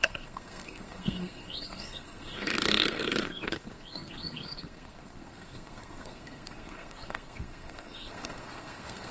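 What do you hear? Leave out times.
Small birds chirping repeatedly around an open wood fire, with a few sharp crackling pops from the embers.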